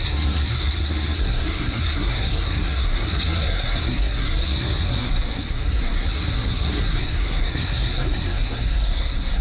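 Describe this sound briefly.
Suzuki GSX-S150's single-cylinder four-stroke engine through its stock exhaust, heard from the rider's seat under hard acceleration.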